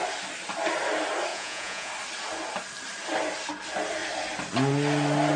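Water running from a bathroom tap into the sink, splashing unevenly as hands wash something under it. About four and a half seconds in, a steady low hum starts and holds for over a second.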